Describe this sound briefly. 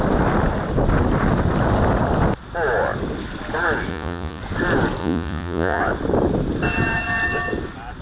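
Wind buffeting the microphone in uneven gusts.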